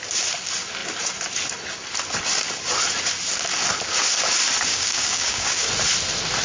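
Footsteps running through tall grass, with the grass swishing and rustling in quick irregular crunches that grow louder as the runner comes close.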